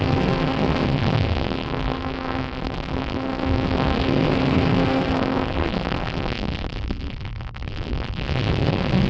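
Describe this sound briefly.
Electric motor and propeller of a Bixler model plane, whining steadily and stopping and starting several times as the throttle is opened and closed, over loud wind rush on the onboard camera.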